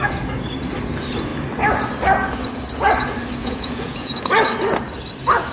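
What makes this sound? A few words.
dog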